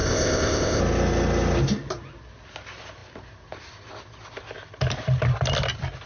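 A workshop machine's electric motor running steadily, then switching off about two seconds in. A few light knocks and clicks follow near the end.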